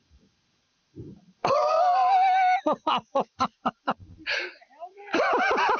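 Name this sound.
rifle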